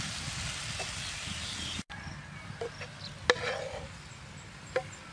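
Stir-fry sizzling in a frying pan on a portable gas stove, the hiss slowly dying down. Partway through it cuts to a quieter stretch of a metal spatula scraping and clicking against the pan as the food is scraped out onto a plate, a few sharp clicks spaced out.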